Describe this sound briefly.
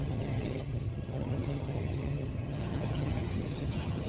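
Double-stack intermodal freight train passing close by: the steady rumble of its wheels on the rails, with repeated clicks and clacks as the well cars roll over the track.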